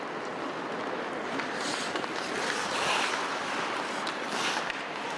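Ice hockey play: skates scraping over the ice and sticks clicking against the puck and each other, over the steady noise of the rink, with two louder scrapes about one and a half and four and a half seconds in.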